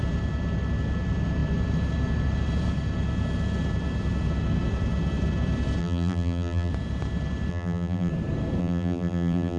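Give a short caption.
Helicopter in flight heard from inside the cabin: a steady din, with a heavy low rumble under a constant whine of several high tones.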